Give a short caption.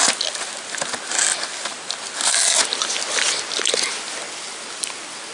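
Newfoundland dog chewing and tearing a cardboard box.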